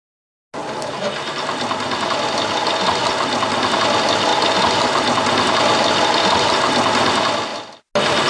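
Hand-turned wooden spinning wheel whirring steadily as its drive band turns the spindle and yarn is spun. It starts suddenly about half a second in, fades out near the end, then starts again.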